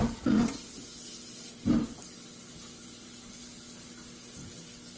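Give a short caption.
Water running from a tap with dishes and utensils clattering.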